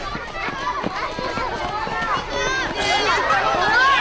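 A crowd of children chattering and calling out over one another in the open air, many voices overlapping at once.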